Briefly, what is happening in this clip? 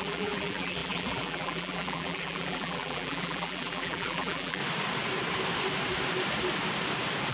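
Steady, high-pitched insect drone, one unbroken tone throughout, over faint background hiss.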